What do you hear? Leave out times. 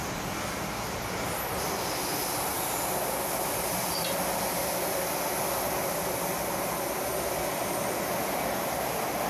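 MTR M-Train electric multiple unit running along the track, heard from inside the passenger car: a steady, unbroken rumble of wheels and running gear.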